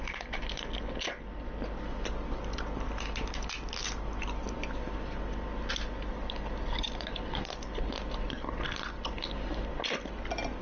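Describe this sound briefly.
Close-miked cracking and snapping of a raw soy-marinated crab's shell being pulled apart by hand, with wet crunching and chewing as the meat is eaten. The cracks come irregularly, some sharp and loud, over a steady low hum.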